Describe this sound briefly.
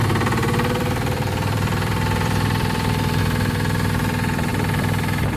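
Engine of a wooden Thai longtail boat running steadily while the boat is under way.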